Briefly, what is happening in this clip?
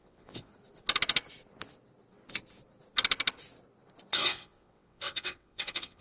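Micro-adjust knob on an Incra TS-LS table saw fence being turned, clicking through its detents in several short, quick bursts. Each click moves the fence a thousandth of an inch toward the saw blade.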